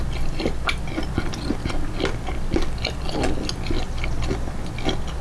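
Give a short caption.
A person chewing food close to the microphone, with many short, irregular mouth clicks.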